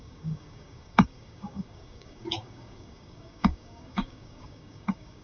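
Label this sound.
clicks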